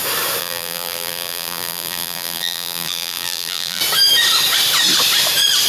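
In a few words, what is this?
animal calls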